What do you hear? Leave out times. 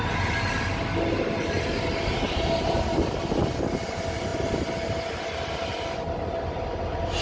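Passenger train coaches rolling along the rails with a steady high wheel squeal and a few sharp knocks over the track.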